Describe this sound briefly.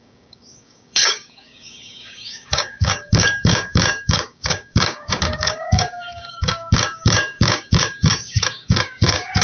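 Wooden pestle pounding in a wooden mortar, mashing nilupak.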